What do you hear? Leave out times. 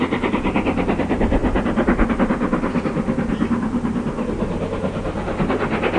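Mainline steam locomotive and its train running along the rails: a steady, continuous noise throughout.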